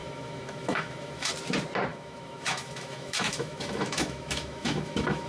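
Irregular clacks and knocks, a dozen or so, from freshly cast aluminium parts being dug out of the moulding-sand box and handled.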